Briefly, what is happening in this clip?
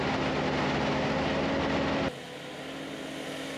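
GAZ-66 off-road truck engine running under way, its pitch rising and falling as it revs and pulls.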